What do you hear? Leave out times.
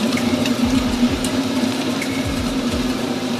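Steady motor hum of a kitchen range hood fan, with a light hiss and a few faint ticks from cabbage stir-frying in a frying pan.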